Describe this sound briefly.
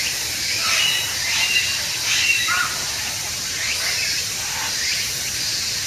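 Outdoor ambience of a bird enclosure: a steady hiss under many short, scattered bird calls.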